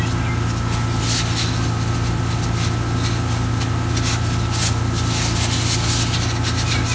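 A paper towel rubbing and rustling as ink drips are wiped from a printer's ink-tank fill ports, a few faint soft scrapes, over a steady low hum.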